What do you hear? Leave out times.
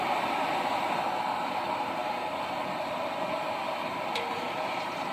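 Gas stove burner under a wok of heating cooking oil, running with a steady rushing noise.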